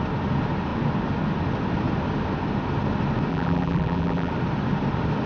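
Steady road noise from a car driving on a paved road, heard inside the cabin: engine and tyre rumble, strongest at the low end.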